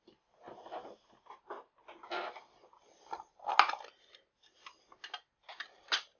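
Handling noise as small parts and tools are picked up and set down: scattered light clicks, taps and short rustles, with a sharper knock about three and a half seconds in.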